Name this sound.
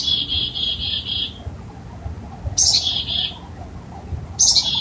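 chickadee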